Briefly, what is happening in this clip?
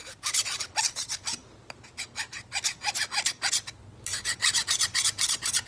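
Flat metal hand file rasping across an old throwing knife's steel blade in quick back-and-forth strokes, in several bursts with short pauses between.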